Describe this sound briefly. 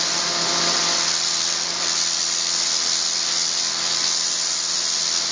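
Kärcher K5.740 electric pressure washer running with the trigger held, its rotary dirt blaster nozzle blasting water onto concrete: a steady hiss of spray over the even hum of the electric motor and pump.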